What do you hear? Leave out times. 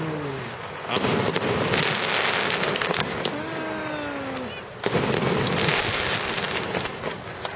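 Aerial fireworks bursting, with dense crackling and popping in three waves. Between the waves, people's voices call out with falling pitch.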